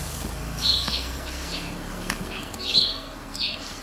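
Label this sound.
bird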